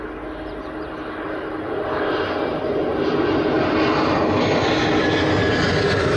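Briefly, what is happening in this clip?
Twin-engine jet airliner passing low overhead.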